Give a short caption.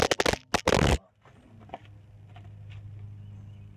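A 1998 Jeep Grand Cherokee engine running with a steady low hum, heard from underneath the vehicle.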